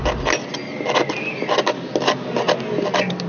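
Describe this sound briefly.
Chef's knife slicing a stalk of lemongrass on a plastic cutting board.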